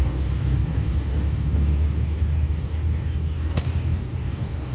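Low steady rumble, with a single sharp click near the end.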